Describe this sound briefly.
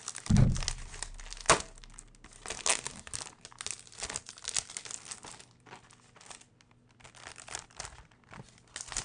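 Close-up handling of a cardboard box of Milka chocolates and its wrapping: irregular crinkling, crackling and tearing with sharp little clicks.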